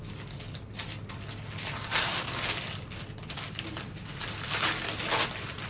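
Gift wrapping paper being crinkled and torn by hand as a present is unwrapped, in irregular rustling bursts that are loudest about two seconds in and again about four and a half seconds in.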